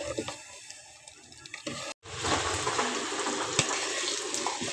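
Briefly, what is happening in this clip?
Steel ladle stirring milk and rice in a steel pot, scraping and clinking against the metal.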